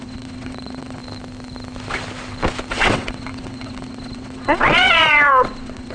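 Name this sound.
cat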